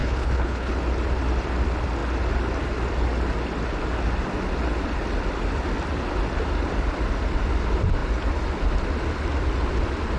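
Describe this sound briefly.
Steady rush of a shallow stream flowing, with wind rumbling on the microphone.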